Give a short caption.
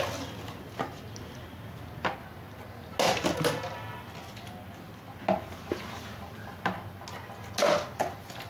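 Partly filled plastic water bottle being flipped again and again, each landing a sharp knock as it hits the Rubik's cube, mat and floor and topples.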